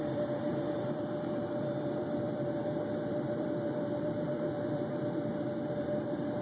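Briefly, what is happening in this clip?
Steady in-flight cabin noise of an Embraer Phenom 100 twin-turbofan light jet: a constant rush of airflow and engine noise with a steady whine held at one pitch.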